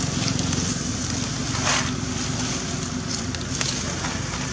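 Steady low rumbling noise with a faint steady hum under it, and a brief rustle about two seconds in.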